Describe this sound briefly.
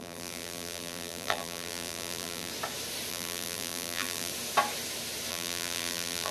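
Cabbage and onions sizzling in an aluminium electric skillet.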